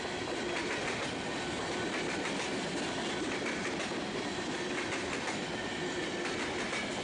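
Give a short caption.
Covered hopper cars of a freight grain train rolling past close by: steel wheels on the rails making a steady rumble and clatter at an even loudness.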